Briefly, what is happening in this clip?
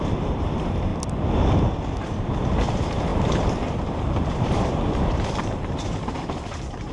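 Wind rushing over a helmet-mounted camera on a downhill mountain-bike run, with the bike clattering and rattling over a rough dirt trail.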